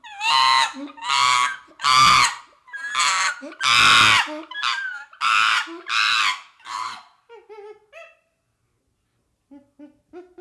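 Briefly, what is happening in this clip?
Young chimpanzee calling in two runs of short, shrill, wavering squeals and hoots.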